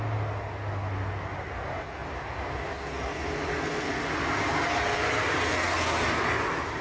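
A road vehicle passing by, its engine and tyre noise growing louder to a peak about five and a half seconds in, then fading.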